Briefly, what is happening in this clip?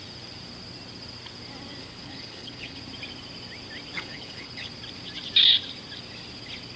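Outdoor bush soundscape.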